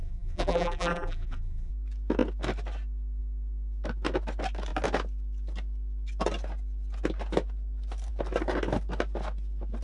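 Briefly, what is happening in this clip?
Plastic bottles, tubes and spray cans of hair products handled and set down in a drawer: irregular clicks, knocks and short rustles, in quick runs with brief pauses.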